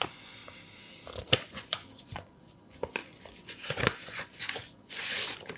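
Paper crackling and rustling as a manila envelope is opened and a dossier sheet drawn out of it, in a string of short crinkles with one longer sliding rustle about four and a half seconds in.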